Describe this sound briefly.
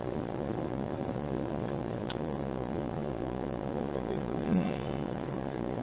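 Rally car's engine idling, heard from inside the cabin.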